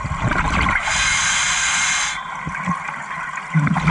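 Scuba diver breathing through a regulator underwater. The gurgle of exhaled bubbles tails off, then a steady inhale hiss lasts about a second and a half. The rumble of the next exhale's bubbles starts near the end.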